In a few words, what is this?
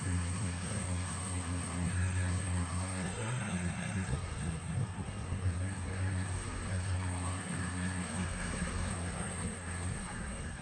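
diesel train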